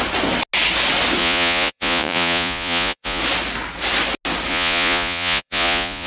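Colored pencil shading on paper, a steady scratchy rasp of strokes. Cut by six brief drop-outs to silence, about one every second and a quarter.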